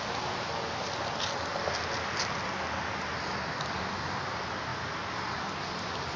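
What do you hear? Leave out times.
Steady outdoor background hiss.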